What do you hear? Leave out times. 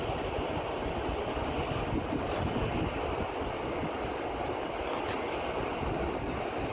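Large waterfall rushing: a steady, unbroken noise of falling water.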